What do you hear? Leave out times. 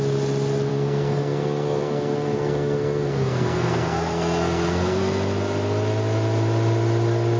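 Small outboard motor on an inflatable boat running steadily under way.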